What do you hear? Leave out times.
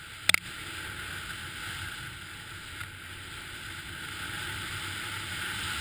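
Continuous rushing hiss of a rider descending through deep powder snow, snow spraying and sliding under the base mixed with wind over the camera microphone, rising and falling in slow swells.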